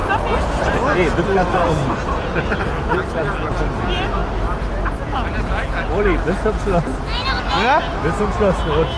berlin, volkspark am weinberg - winter evening
winter evenig, snow, children and parents sledging in the dark